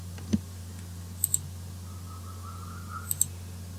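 Computer mouse buttons clicking a few times, mostly in quick pairs like double-clicks, over a steady low hum. The loudest click comes about half a second in.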